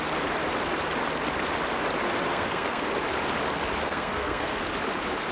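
River water rushing steadily over a rocky riffle.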